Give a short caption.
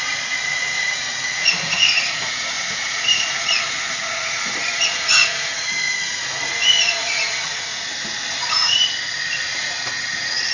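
Electric drive motors and gearboxes of an RC-converted Bruder CAT D11 toy bulldozer running as it drives on its tracks and pushes sand.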